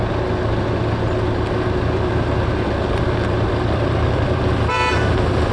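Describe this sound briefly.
Hyundai forest-fire and pest-control spray truck running steadily with a low hum.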